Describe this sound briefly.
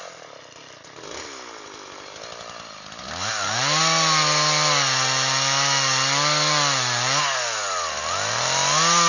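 Two-stroke chainsaw cutting through a felled tree trunk.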